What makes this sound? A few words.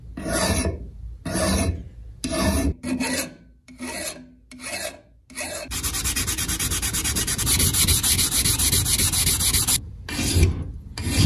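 belt sander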